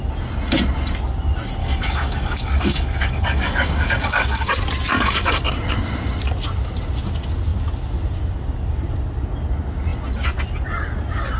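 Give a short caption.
Two dogs play-fighting, with intermittent dog vocal sounds and scuffling.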